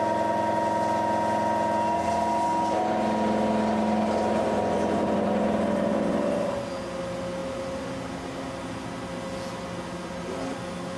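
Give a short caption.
Kitamura Bridgecenter-10 machining center face milling a metal block with a face mill on its BT50 spindle.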